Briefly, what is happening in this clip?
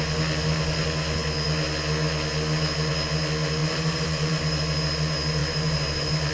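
Quadcopter drone's electric motors and propellers running steadily as it climbs, heard through its own onboard camera: an even hum with a thin high whine.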